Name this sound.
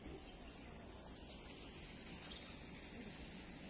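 insects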